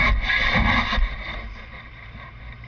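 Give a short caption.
Waterproof camera being handled and dunked into the sea.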